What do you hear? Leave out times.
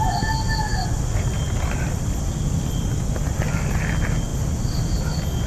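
Steady high-pitched drone of insects over a low steady rumble.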